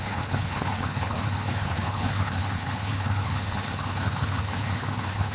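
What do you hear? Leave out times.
Mega truck engine idling steadily and unchanging while staged for a run, with spectators talking over it.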